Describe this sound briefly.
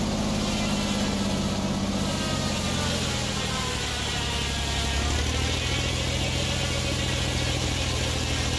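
Engine-driven circular sawmill running steadily.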